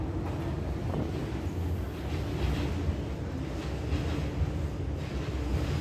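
MTR Kwun Tong Line Q-Train, a Hyundai Rotem electric multiple unit, pulling into the platform and running close past: a steady rumble of wheels on rail.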